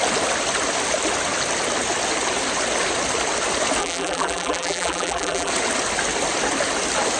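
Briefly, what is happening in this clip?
Small brook babbling steadily, with a few brief louder splashes.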